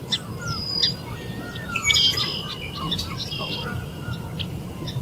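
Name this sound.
bird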